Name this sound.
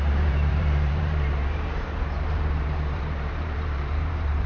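traffic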